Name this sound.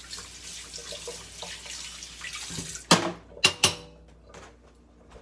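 water tap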